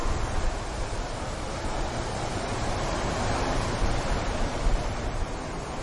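Strong wind and surf at the shore: a dense, steady noise heaviest in the low rumble, rising and falling in gusts, with wind buffeting the microphone.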